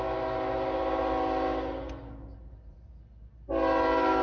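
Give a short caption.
Diesel freight locomotive's air horn sounding a chord of several notes.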